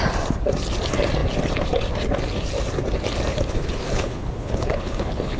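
Wire whisk beating a thick butter-and-sugar mixture by hand in a bowl, a steady scraping with faint small clicks.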